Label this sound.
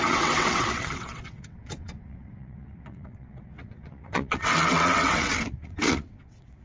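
electric ratchet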